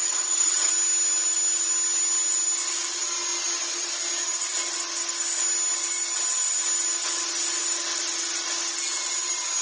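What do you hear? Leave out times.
Table saw running steadily with a high whine while a three-quarter-inch board is pushed over its eighth-inch blade, cutting a rabbet in repeated shallow passes in place of a dado blade.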